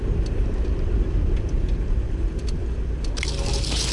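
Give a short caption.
Vehicle driving an off-road dirt track.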